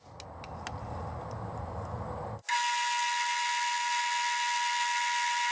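12-inch Atlas metal lathe running while turning an aluminium arbor. First comes a lower, rougher running sound. About two and a half seconds in it breaks off abruptly into a steady high whine, with a faint tone rising slightly near the end.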